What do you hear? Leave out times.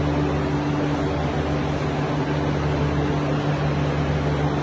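Steady machinery hum from the electric motors driving the rake arms that stir a bed of tapioca pearls, over an even rushing noise.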